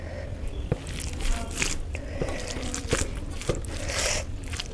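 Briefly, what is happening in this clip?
Wet eating sounds of rice soaked in kadhi: chewing and lip smacks as short, sharp clicks, mixed with the squish of a hand working the rice and kadhi on a steel plate, over a low steady hum.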